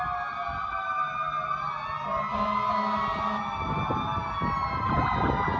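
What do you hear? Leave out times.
Several fire-engine sirens wailing at once, their rising and falling pitches overlapping.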